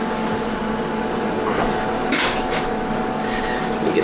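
Steady hum of kitchen appliances, with one short sharp clatter a little over two seconds in.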